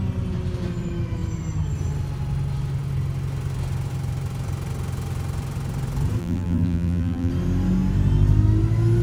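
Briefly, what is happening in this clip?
Bus engine and drivetrain heard from inside the saloon while the bus is driven.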